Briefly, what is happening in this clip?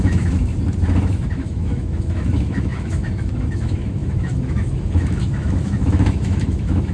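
Cabin sound of a moving 2013 Daewoo BS106 NGV city bus: the compressed-natural-gas engine's steady low drone under road and tyre noise.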